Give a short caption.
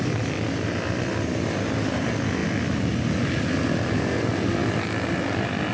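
A pack of Kayo MiniGP racing minibikes lapping together, many small engines buzzing and revving at once, their pitches rising and falling as they accelerate and brake through the corners.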